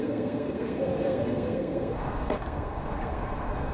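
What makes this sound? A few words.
axe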